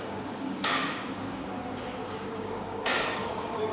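Two sharp knocks with a short metallic ring, about a second in and again near the end, over a steady background hum.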